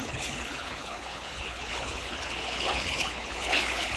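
Steady seaside ambience: a broad, even wash of gentle sea water against the tetrapod breakwater over a low, steady wind rumble on the microphone.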